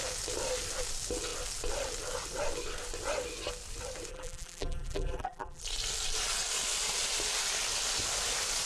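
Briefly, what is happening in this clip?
Hot oil sizzling in a wok as chopped tomatoes fry, with a spatula scraping and tapping against the pan as it is stirred.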